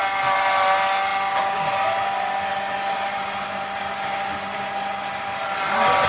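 A steady mechanical whine made of several high tones over a light hiss. Near the end a low rumble comes in and grows louder.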